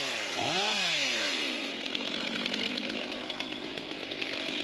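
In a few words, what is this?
chainsaw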